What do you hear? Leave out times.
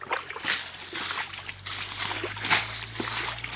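Many small fish thrashing in the shallow, muddy water of a drained pond pit, making a run of irregular wet splashes and splatters.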